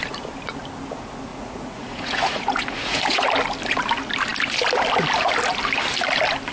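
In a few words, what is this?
water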